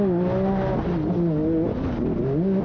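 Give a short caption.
Can-Am Maverick R's turbocharged three-cylinder engine driven hard, heard from inside the cockpit: revs rising and dipping again and again with throttle, with knocks and rattles from the chassis over rough ground.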